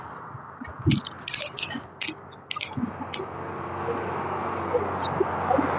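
A few sharp clicks and low knocks, then a car approaching along the road, its tyre and engine noise rising until it passes close by near the end.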